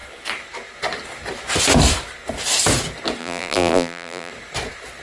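Plastic corner caps being snapped onto a laser-engraver honeycomb bed over its thin sheet-metal backing plate: a few scattered knocks and clicks, the sharpest about two seconds in and again just before four seconds, with a brief rustle of handling between them.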